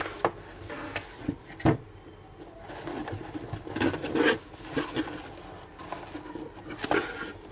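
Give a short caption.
Cardboard retail packaging handled and opened by hand: rubbing and scraping of the box and its insert, with scattered taps and knocks.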